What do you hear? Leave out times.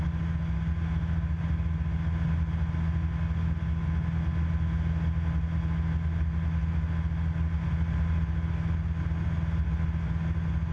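Viper SD4 light aircraft's piston engine and propeller running at a steady, unchanging speed, heard as a constant low drone with air hiss inside the cockpit.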